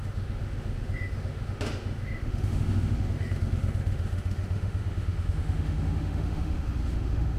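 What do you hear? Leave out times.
Outdoor ambience with a steady low vehicle rumble and a few sharp clicks.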